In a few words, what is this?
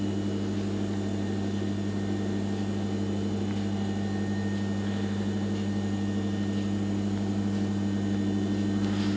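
hum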